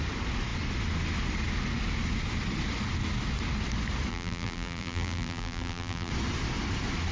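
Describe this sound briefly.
Steady heavy rain falling on a flooded street and car park, an even hiss with a low rumble underneath.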